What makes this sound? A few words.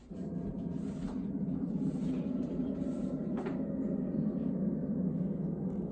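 hum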